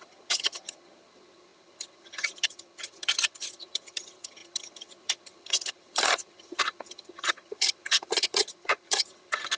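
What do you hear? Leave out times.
Scattered clicks, clinks and rustles of small objects being picked up, handled and set down while tidying a sewing desk, over a faint steady hum.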